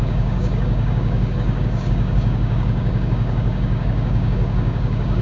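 Hydraulic excavator's diesel engine idling steadily, heard from inside the cab.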